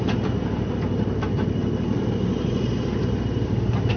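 Ride-on miniature train rolling along its track: a steady low rumble, with a few light clicks.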